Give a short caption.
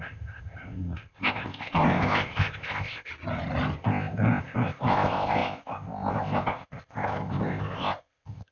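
Bulldogs growling as they play tug of war, the growls coming in stretches broken by short gaps.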